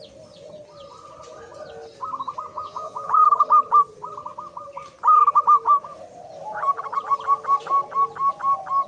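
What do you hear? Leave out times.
Male zebra dove (perkutut) singing in breeding condition.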